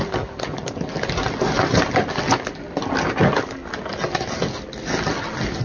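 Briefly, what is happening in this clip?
Shopping bags and packaging crinkling and rustling as shop-bought items are rummaged out. The sound is an irregular run of soft crackles that goes on throughout.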